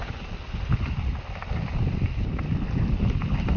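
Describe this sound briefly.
Canyon Neuron mountain bike rolling downhill over a wet gravel and dirt trail, a steady rumble of tyres and wind buffeting the microphone, with scattered small clicks and rattles from stones and the bike.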